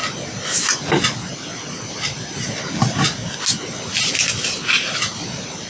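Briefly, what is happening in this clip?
Paper pieces being handled on a craft mat: light rustling, scraping and small taps as hands press and shift layered paper on a journal page.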